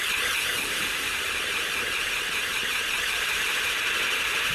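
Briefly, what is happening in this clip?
Astra Ring of Fire firework wheel burning.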